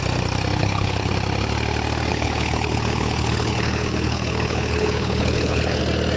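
Mahindra 265 DI tractor's three-cylinder diesel engine running under load as it pulls a heavily loaded trolley through soft soil. The note is steady and shifts slightly in pitch about one and a half seconds in.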